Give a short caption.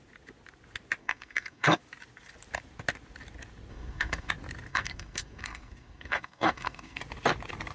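Plastic snap-clips of a Logitech Harmony Smart Control remote's shell clicking loose as its seam is pried open with a plastic spudger: a string of quiet, sharp, irregular clicks and small snaps.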